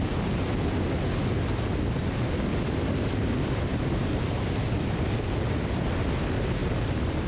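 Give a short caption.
Steady rush of wind and road noise from a car driving at speed along a highway, with no breaks or changes in level.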